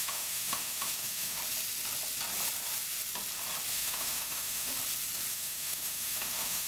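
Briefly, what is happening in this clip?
Sliced Japanese leek (negi) and onion sizzling in a frying pan while being stir-fried with chopsticks.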